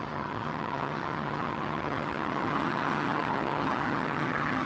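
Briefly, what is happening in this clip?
A car driving past on a stone-paved street.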